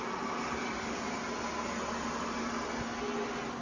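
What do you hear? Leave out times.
Steady machine hum in a workshop.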